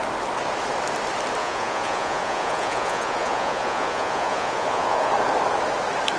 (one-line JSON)
{"title": "Nida, Lithuania, workshop leftovers", "date": "2018-06-21 18:25:00", "description": "stop tape in the wind", "latitude": "55.30", "longitude": "20.99", "altitude": "22", "timezone": "Europe/Vilnius"}